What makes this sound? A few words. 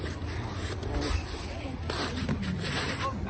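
wind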